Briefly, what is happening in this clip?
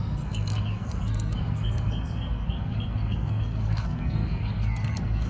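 Water splashing and sloshing as a hooked catfish is played in to the bank on a fishing rod, thrashing at the surface.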